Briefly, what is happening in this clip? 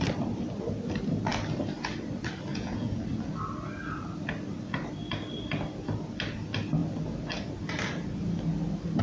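Irregular small clicks and taps from a screwdriver and hands working at the screws in the wooden frame of a glass-cased physical balance.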